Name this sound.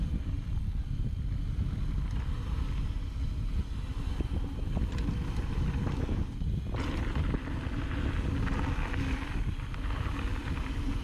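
wind and bike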